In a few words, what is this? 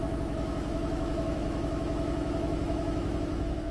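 car engine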